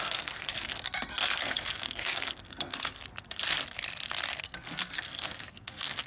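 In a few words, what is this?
snail shells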